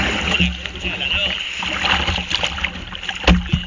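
Kayak paddling on a river, heard from the boat's deck: paddle strokes splashing and water rushing along the hull, with wind rumbling on the microphone. A sharp, loud knock or splash about three and a half seconds in.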